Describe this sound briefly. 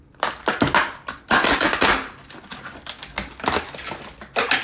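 Plastic food packaging and baking paper crinkling and rustling as they are handled, in many quick irregular crackles.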